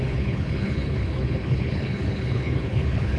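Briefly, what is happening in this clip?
A string of rail tank cars rolling past, a steady rumble of steel wheels on the rails, with faint high ringing tones coming and going.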